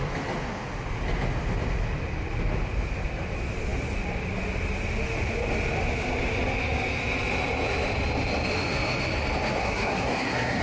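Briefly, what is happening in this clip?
Electric train running past the platform, wheels rumbling and clattering on the rails.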